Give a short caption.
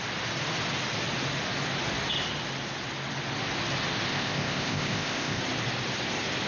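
Steady rush of heavy rain together with traffic on a wet road: tyres hissing on water over the low hum of car and motorcycle engines.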